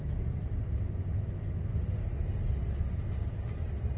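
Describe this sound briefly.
Alexander Dennis Enviro 400 MMC double-decker bus heard from inside the passenger saloon, its diesel engine being worked hard with a deep drone.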